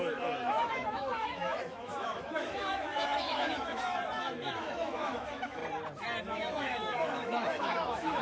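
Chatter of several people talking over one another, with a laugh at the start.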